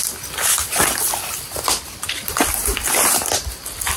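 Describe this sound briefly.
Footsteps of people walking along a trail.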